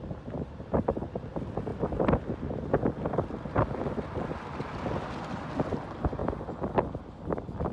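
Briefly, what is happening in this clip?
Wind buffeting a handheld microphone outdoors, a continuous low rumble broken by irregular knocks and rustles.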